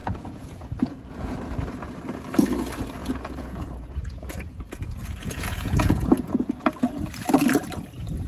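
Water splashing and sloshing as a mesh bag of bay scallops is worked in a boat's livewell and lifted out, with scattered short clicks of shells knocking together.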